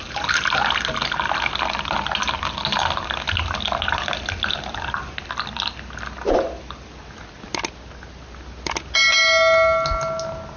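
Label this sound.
pouring liquid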